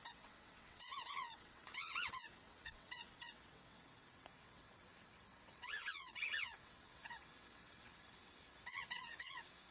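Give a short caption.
Rubber squeaky toy squeaking as a puppy chews it, in four bursts of quick squeaks.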